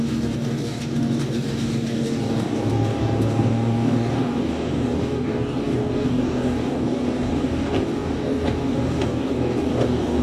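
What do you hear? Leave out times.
Diesel engines of a Fendt tractor hauling a silage trailer and a forage harvester running steadily under load during the maize silage harvest.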